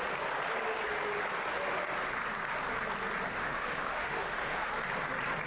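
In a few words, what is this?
audience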